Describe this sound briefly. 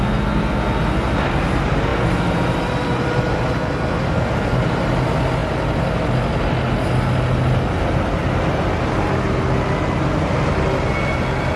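Diesel engines of farm tractors running steadily as tractors drive slowly past one after another, including a New Holland 7840 and a John Deere.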